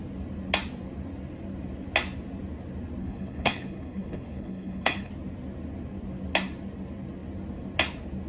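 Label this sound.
metronome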